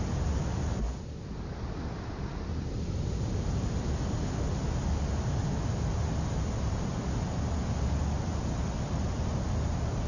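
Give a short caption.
Steady rushing noise of wind and moving river water, heaviest in the low rumble.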